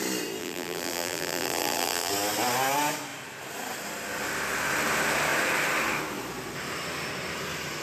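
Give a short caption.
Yamaha RX-King two-stroke single on a chrome aftermarket exhaust, idling and blipped repeatedly with a crisp, crackling exhaust note.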